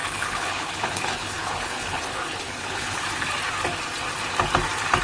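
Lamb and potato curry sizzling in a frying pan, being fried in its own separated oil, the sign that the cooking water has dried off. A spatula stirs it, with a few sharp knocks against the pan about a second in and again near the end.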